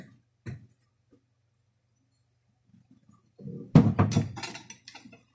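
Parts of a disassembled Daisy Powerline 1200 air pistol handled with a few light clicks, then a long slide piece set down onto cardboard with a sharp knock and a short clatter about four seconds in. Near the end a long high cry starts.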